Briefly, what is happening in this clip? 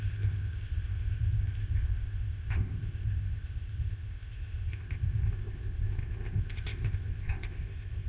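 Off-road 4x4 driving slowly down a rough track, heard from the bonnet: a steady low engine rumble with the tyres clattering and crunching over stones and ruts.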